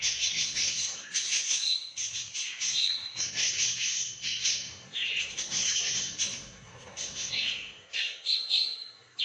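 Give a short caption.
A flock of budgerigars chattering: rapid overlapping chirps, warbles and squawks.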